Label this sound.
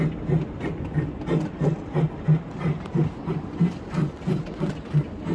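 steam locomotive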